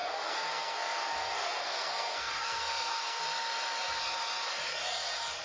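Handheld hair dryer switched on with a click, its motor whine rising quickly to a steady high tone over a loud rush of blown air. It runs steadily, then is switched off near the end and winds down.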